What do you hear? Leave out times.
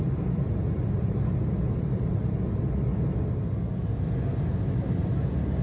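Cabin noise of an Embraer E175 at takeoff and climb power.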